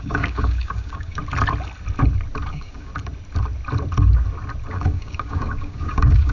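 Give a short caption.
Lake water lapping and splashing against a plastic paddleboard's hull as it moves, heard as irregular slaps and splashes close to the microphone, over a constant low wind rumble on the microphone.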